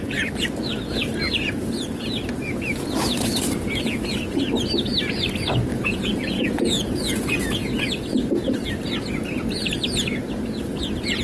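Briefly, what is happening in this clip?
Chickens clucking softly as they peck and feed.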